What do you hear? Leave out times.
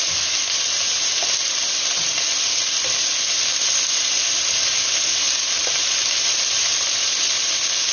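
Chopped onions, bell peppers and tomatoes sizzling in oil in a nonstick pot: a steady high hiss, with a spatula now and then scraping and tapping against the pot.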